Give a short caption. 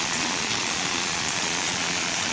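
Waterfall roar: a steady, even rushing of falling water.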